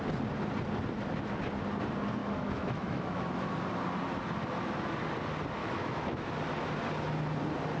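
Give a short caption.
Jet boat engine running hard under way, a steady droning note over a loud rush of wind and water.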